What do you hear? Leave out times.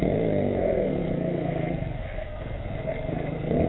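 Fly reel's ratchet buzzing as a hooked fish pulls line off the spool.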